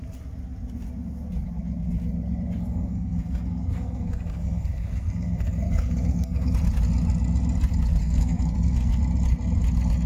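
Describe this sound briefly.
Ford 302 (5.0-litre) V8 in a Ford Econoline van: a few clicks and key jingles.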